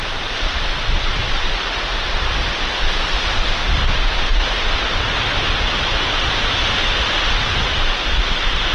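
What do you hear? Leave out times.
Steady wind noise on an outdoor nest-cam microphone: an even rushing hiss, with uneven low rumble as gusts hit the microphone.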